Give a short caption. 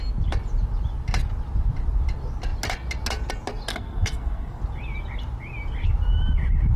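Spoon clinking and scraping against an aluminium camping pan as beans and sausages are stirred.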